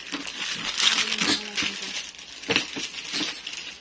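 Clear plastic bag crinkling as it is handled and picked open, with a few sharp crackles and light knocks.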